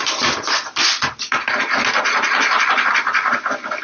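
A pen scribbled rapidly back and forth on paper, a quick run of scratchy strokes starting just after the start, to get a purple pen that won't write to start flowing.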